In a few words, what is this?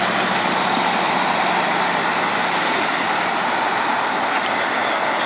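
pickup truck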